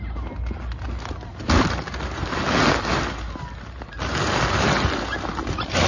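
A clear plastic sack of hay or straw being loaded into a car: a sharp thud about one and a half seconds in as it is set down, then stretches of plastic crinkling and rustling as the sack is shifted.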